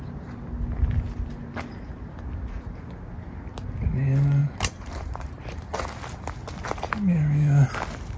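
Footsteps on wood-chip mulch and garden soil, with scattered light knocks and a low rumble from the handheld camera moving. Two short hummed voice sounds come about three and a half and about six and a half seconds in, the second falling slightly in pitch.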